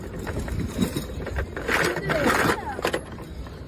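Motor scooter running with a steady low rumble, a few clicks, and a person's voice over it about two seconds in.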